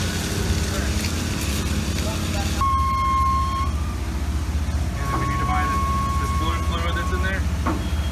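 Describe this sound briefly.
Propane-fuelled Hyster forklift engine running steadily as it carries a heavy machine.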